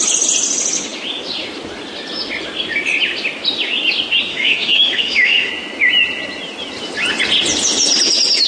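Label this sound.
songbird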